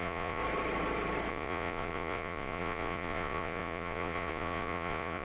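A steady, even hum of an engine idling, with no change in level throughout.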